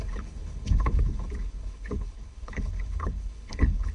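Water lapping and a low wind rumble around a Hobie Pro Angler 12 fishing kayak, with scattered short clicks and knocks as a spinning rod and reel are worked.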